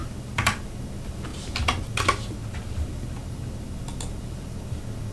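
Computer keyboard and mouse clicks: a few scattered, irregular taps over a faint low steady hum.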